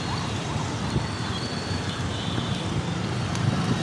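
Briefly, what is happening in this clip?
Road traffic noise heard from a moving vehicle: steady engine and tyre rumble with a few short car-horn toots.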